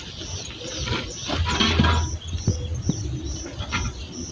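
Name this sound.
bird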